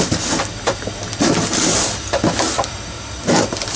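A plastic mailing bag around a cardboard parcel being cut with a knife and pulled open: crinkling plastic in two longer rustles, with a few knocks of the box and hands against it.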